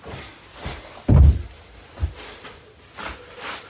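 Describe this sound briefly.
A man's feet thudding on a carpeted floor as he lands from jumps.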